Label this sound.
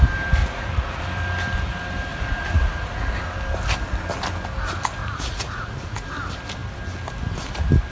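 bird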